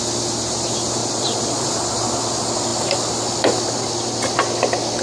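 A few light clicks and taps from handling cut-open aluminium drink cans and a caulking gun, the sharpest about three and a half seconds in, over a steady outdoor background hiss with faint chirps.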